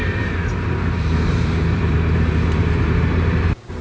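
Car driving at speed, heard from inside the cabin: a steady low engine and road rumble that cuts off suddenly near the end.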